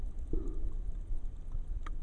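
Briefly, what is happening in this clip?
Muffled underwater sound in the sea.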